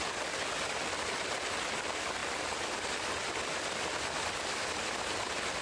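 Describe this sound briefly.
Heavy rain falling steadily: a loud, even hiss with no breaks.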